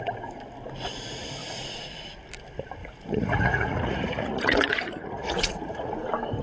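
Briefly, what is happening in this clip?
Scuba diver breathing through a regulator, heard underwater: repeated hissing inhalations alternating with louder bubbling exhalations, over a steady low rush of water.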